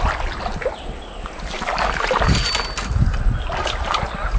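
Wind rumbling on the microphone, with several short, light clicks and rustles scattered through it.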